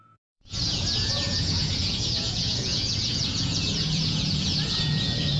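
Domestic canary singing: a long, fast, unbroken run of high trills and chirps that starts abruptly under a second in.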